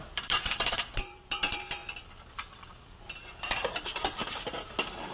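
Stainless steel pot lid clinking and scraping against the rim of a steel pot as it is handled and set on, in a string of sharp clicks. A short metallic ring follows a clink about one and a half seconds in.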